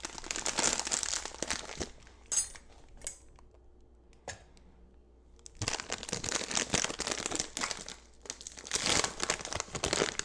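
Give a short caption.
Crinkling foil packaging being handled in repeated bursts, with short pauses between handfuls.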